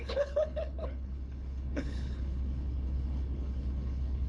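Steady low rumble of a boat's engine on board, with a man's voice briefly in the first second and a single knock about two seconds in.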